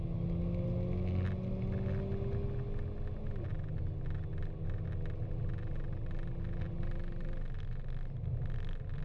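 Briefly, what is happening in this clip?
Mercedes-AMG A45's turbocharged 2.0-litre four-cylinder engine heard from inside the cabin while being driven hard on track, a deep rumble of engine and road noise. The engine note climbs steadily in pitch.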